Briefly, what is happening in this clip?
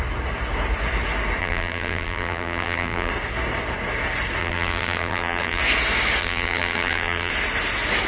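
Oxy-fuel cutting torch hissing steadily as it cuts steel.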